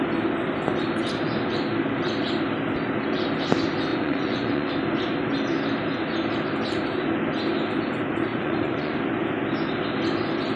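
Steady background hiss, with short, high chirps scattered irregularly through it.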